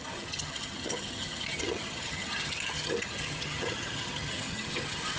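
Sliced onions sizzling as they fry in hot oil in a clay pot, being browned. A spatula stirring them gives occasional light scrapes and taps against the pot.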